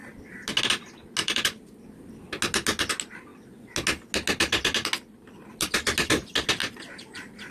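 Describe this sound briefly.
Hand carving gouge cut by hand into wood, stroke after stroke.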